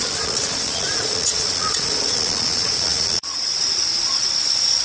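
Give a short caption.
Insects singing outdoors: a steady high-pitched trill, with a faint run of short repeated chirps lower down and a few sharp clicks.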